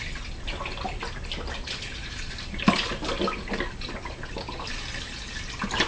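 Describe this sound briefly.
Chicken stock pouring in a steady stream from a carton into a cooking pot.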